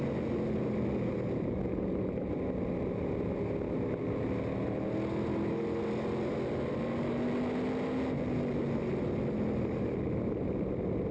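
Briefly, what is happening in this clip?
Modified stock car's engine at racing speed on track, heard from inside the cockpit.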